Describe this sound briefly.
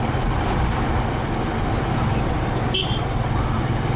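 Town street traffic noise: a steady low rumble of vehicle engines and tyres on the road.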